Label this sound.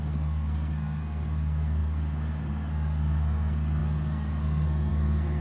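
engine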